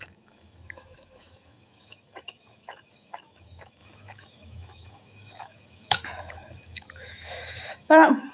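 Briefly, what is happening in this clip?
A person eating ramen noodles and pork.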